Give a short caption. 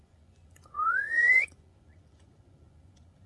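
Two faint short whistles falling in pitch.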